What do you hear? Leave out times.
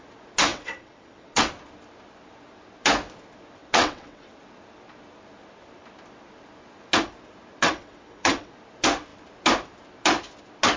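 Claw hammer striking a junk stereo again and again: about thirty single sharp blows, some in quick runs.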